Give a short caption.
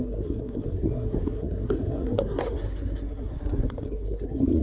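Honda NC700 motorcycle's parallel-twin engine running at low speed over a rocky dirt track, with loose stones and parts of the bike clattering.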